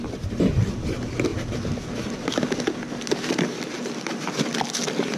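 Small cardboard box being opened and handled by hand: irregular scraping, rustling and small clicks as the flaps are pulled open.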